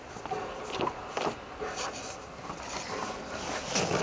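Two short sharp clicks about a second in, from the driver's door handle and latch of a Nissan Navara pickup being opened, followed by faint handling noise as someone gets into the cab.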